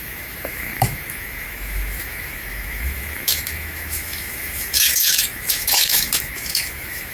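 A plastic reel of LED strip light being handled. A couple of light clicks come first, then a quick cluster of sharp rustling and scraping sounds about four and a half seconds in, lasting a couple of seconds.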